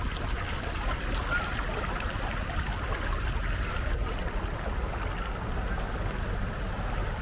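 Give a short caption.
Steady rush of the flooded Schuylkill River's muddy water, with wind buffeting the microphone.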